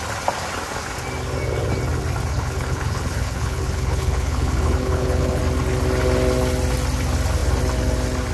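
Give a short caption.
Hot oil sizzling steadily as a butterflied scorpion fish deep-fries in a pan on a portable gas burner.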